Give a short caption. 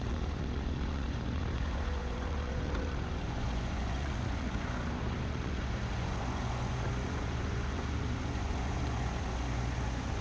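Weight-shift trike's engine and pusher propeller running steadily at low power while the trike taxis on the runway, a constant low drone with a wash of noise over it.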